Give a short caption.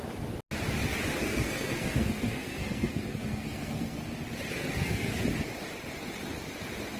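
Surf washing onto the shore and wind buffeting the microphone, a steady rushing noise broken by three brief cuts to silence.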